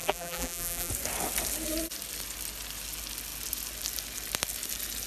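Sliced smoked sausage frying in a nonstick pan: a steady sizzle with a few sharp crackles of spitting fat.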